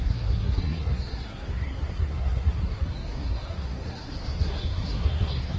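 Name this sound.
birds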